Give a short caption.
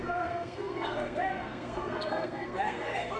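Live basketball game sound in a large echoing gym: a ball dribbling and bouncing on the hardwood court, short sneaker squeaks, and players calling out. A steady low hum runs underneath.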